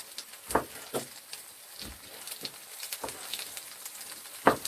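Kitchen knife cutting squid on a wooden cutting board: about five separate knocks of the blade on the board, the loudest near the end. Under them is a faint sizzle of green onions frying in oil in a pan.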